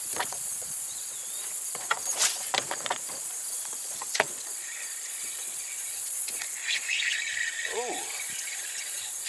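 Insects chirring in a steady high-pitched drone, with a few scattered sharp clicks and a brief wavering call about seven and a half seconds in.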